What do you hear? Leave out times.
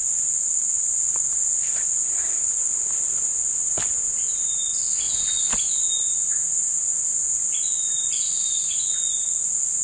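A steady, high-pitched insect chorus drones on without a break.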